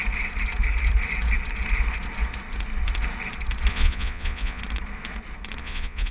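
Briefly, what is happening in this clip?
Mountain bike rolling down a dirt fire road: wind rumbling on the bike-mounted camera's microphone and the bike rattling and crunching over the rough dirt.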